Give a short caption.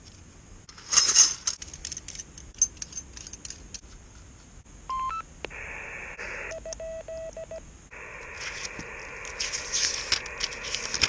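Morse code being sent on a Yaesu FT-817ND transceiver.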